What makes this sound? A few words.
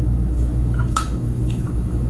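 click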